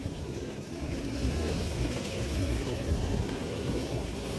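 Steady rushing noise of water jetting from the dam wall's outlets and splashing into the river below.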